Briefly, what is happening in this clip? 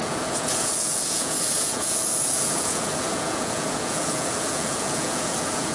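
Aerosol can of foaming coil cleaner hissing in spurts onto a refrigeration condenser coil, over a steady, loud machine hum.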